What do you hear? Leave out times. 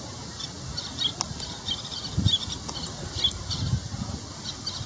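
Little terns calling.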